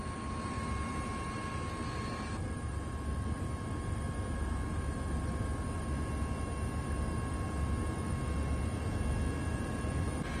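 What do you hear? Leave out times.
Helicopter cabin noise: a steady, loud drone of engine and rotor with a thin steady whine above it. The tone shifts suddenly a few times.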